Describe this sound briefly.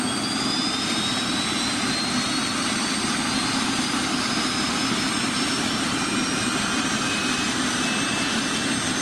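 Bell 206 JetRanger turbine helicopter starting up.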